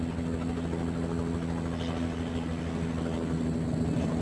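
Helicopter running with its rotor turning: a steady engine drone under a fast, even beat of the rotor blades.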